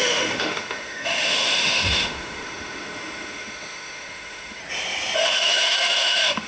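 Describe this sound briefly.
Firefighter breathing through a self-contained breathing apparatus facepiece and regulator.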